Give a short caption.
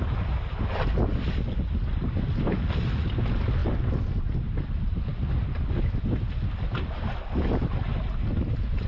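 Steady wind buffeting the microphone, with waves slapping and splashing irregularly against the hull of a small wooden fishing boat at sea.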